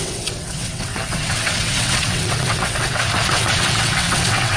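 Dry wood-chip mulch crackling with light, irregular pattering as it is disturbed, over a steady low hum.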